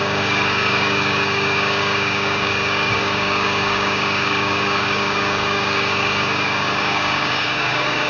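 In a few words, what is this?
lawn mower engine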